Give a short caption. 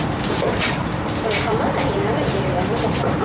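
Indistinct voices of players calling out across a baseball field.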